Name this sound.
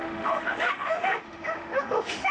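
dog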